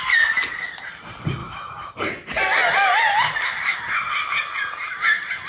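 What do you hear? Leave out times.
A woman laughing and giggling in several short bouts.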